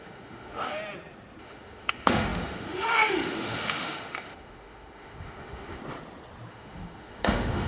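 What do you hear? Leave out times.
Cliff divers hitting the sea below a high rock ledge: three short bursts of rushing splash noise. Distant shouts and cheers come from the group on the cliff.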